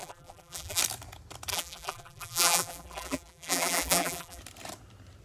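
Foil wrapper of a Topps Chrome trading-card pack crinkling and tearing as it is ripped open by hand, in a few sharp bursts, the loudest near the middle and about three and a half seconds in.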